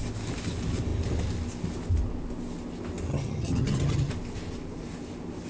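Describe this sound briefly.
A few dull thumps and soft handling noises as hands are wiped with napkins at a desk and the body shifts in the chair.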